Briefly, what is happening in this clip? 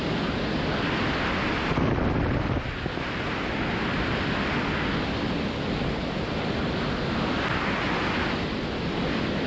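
Skydiving freefall wind rushing over a body-mounted camera's microphone: a loud, steady rush of air with slight swells.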